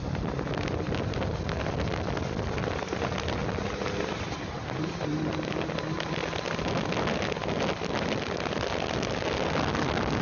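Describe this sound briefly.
Engine of an open-cockpit Peugeot racing prototype running hard on track, getting louder as the car gathers speed, under heavy wind rush on the microphone.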